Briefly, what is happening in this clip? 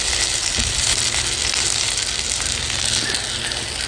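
An egg and sausage links sizzling as they fry in a cast-iron skillet.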